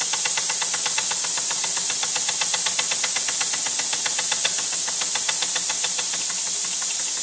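1950 Fleischmann toy steam engine's oscillating (wobbler) cylinder running on compressed air at about 9 psi: a rapid, even train of exhaust puffs over a steady hiss of air leaking from the loose steam feed pipe and fittings.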